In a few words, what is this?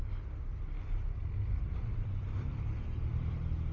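engine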